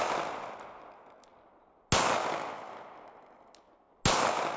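Three slow, evenly spaced pistol shots from a Glock-pattern handgun, a little over two seconds apart. Each shot is followed by a long echo that dies away over the next two seconds.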